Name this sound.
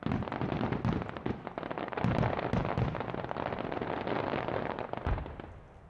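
fireworks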